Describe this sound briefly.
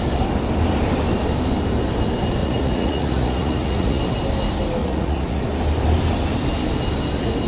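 Fifth-generation Peak Tram funicular tramcars running on the track: a steady rumble of the car rolling on the rails and the haul cable running over its track pulleys.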